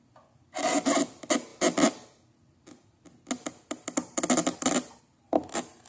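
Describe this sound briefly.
Scraping and rubbing handling noise in three bouts of quick strokes as fan parts, including a long metal rod, are worked close to the microphone.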